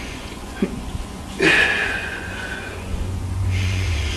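A man breathing hard during a kettlebell windmill, with one sharp, forceful exhale about one and a half seconds in as he comes back up out of the movement, and quieter breaths before and after.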